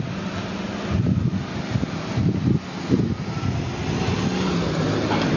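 Low rumble of vehicles at a railway level crossing, with irregular low knocks and a steady engine tone building in the last couple of seconds as the barrier lifts.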